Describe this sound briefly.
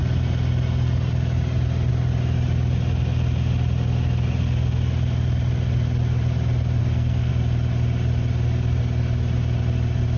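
Light aircraft's engine and propeller heard from inside the cabin: a loud, steady drone with a deep hum that holds level throughout.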